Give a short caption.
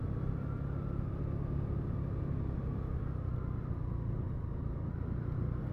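Motorcycle engine running steadily under way, its faint whine wavering a little in pitch, over heavy low rumble of wind and road noise on the rider's microphone.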